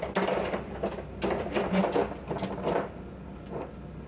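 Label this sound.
boarding ramp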